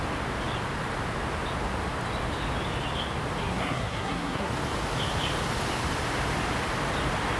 慈湖, Jinning Township - Birds singing
Birds singing, Forest and Wind
Zoom H2n MS+XY